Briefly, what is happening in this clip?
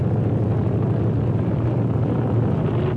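The Spirit of St. Louis's Wright Whirlwind radial engine running steadily at takeoff, a constant low drone under heavy hiss, heard through an early Movietone sound-film recording.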